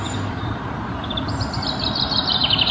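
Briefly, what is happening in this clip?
Small birds singing outdoors: a few quick trilled phrases of high, rapidly repeated notes, one falling in pitch, over a steady low outdoor background hum.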